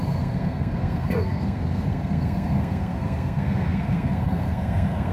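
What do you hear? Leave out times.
Freight train's boxcars rolling past, a steady low rumble of wheels on the rails.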